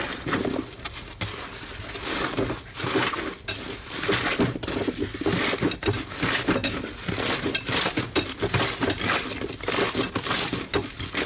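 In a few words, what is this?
slime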